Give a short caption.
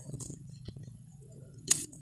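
Scissors snipping the stems of rice paddy herb, several sharp clicks spread out among the rustle of the leafy stems being handled.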